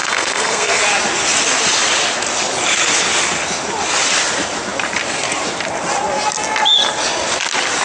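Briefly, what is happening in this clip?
Ice hockey play on an outdoor rink: skate blades scraping the ice under a steady hiss.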